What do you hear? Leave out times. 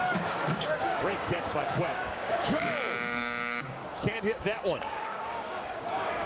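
Arena sound of a college basketball game in play: a ball dribbling on hardwood, sneakers squeaking and crowd noise.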